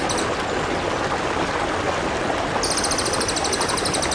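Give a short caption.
Steady rush of flowing water. Over it.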